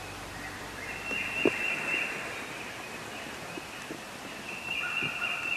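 Wild turkeys gobbling at dawn, two long calls about half a second in and near the end, over quiet woods. A few faint clicks in between.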